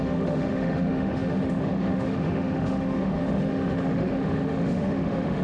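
ZiU-682G trolleybus running along a road, heard from inside the passenger cabin: a steady low hum over continuous road and tyre noise.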